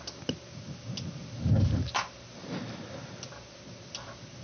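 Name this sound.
computer mouse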